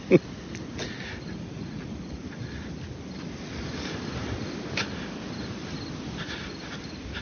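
A man's short laugh right at the start, then faint insects chirping in short, repeated high pulses over a low, steady outdoor rumble.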